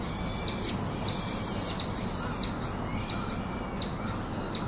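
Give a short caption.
A bird calling over and over.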